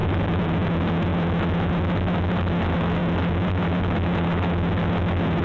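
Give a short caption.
Brushless outrunner motors and propellers of a small multirotor drone (Turnigy 2213N motors) giving a loud, steady drone with a low hum under a dense hiss, picked up by the onboard microphone and carried over the FPV video link.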